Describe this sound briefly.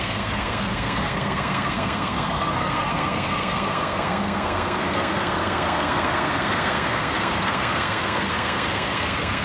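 Cars of a Norfolk Southern manifest freight train rolling past at track level: a loud, steady wheel-on-rail rumble, with brief high wheel squeals now and then.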